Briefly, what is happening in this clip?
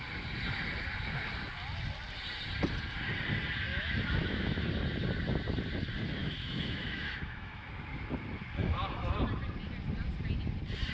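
Wind rumbling on a bike-mounted camera's microphone while cycling, with road traffic mixed in.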